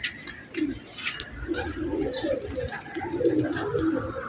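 Domestic pigeons cooing: low, warbling coos repeated several times, with a few faint clicks.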